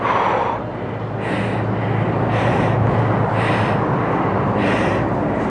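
A woman breathing hard through resistance-band squats, a forceful exhale about once half a second in time with each rep.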